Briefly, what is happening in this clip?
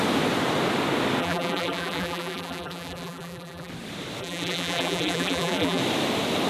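Ocean surf breaking on a beach, swelling and fading in three long surges as waves roll in and draw back, with wind buffeting the microphone.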